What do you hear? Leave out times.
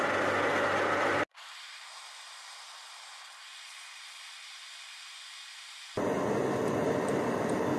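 Lathe running steadily, its motor and drive giving a hum with several steady tones under a hiss.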